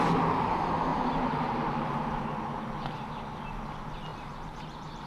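A road vehicle passing by, its tyre and engine noise loudest at the start and fading away over several seconds.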